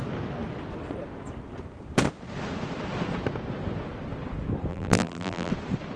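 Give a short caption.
Aerial firework shells bursting.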